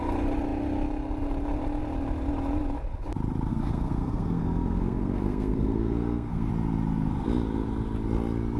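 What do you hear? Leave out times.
Royal Enfield Himalayan's single-cylinder engine running as the bike is ridden, with wind on the microphone.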